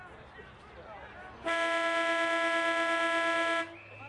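Football ground siren sounding one long, steady blast of about two seconds, marking the end of the third quarter.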